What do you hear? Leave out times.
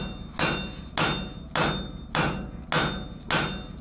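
Blacksmith's hand hammer striking a hot steel bar on an anvil, setting down and drawing out the stock for tong jaws.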